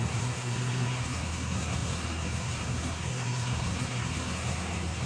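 Diesel engine of a Komatsu PC340 tracked excavator running steadily, a low, even hum with no change in speed.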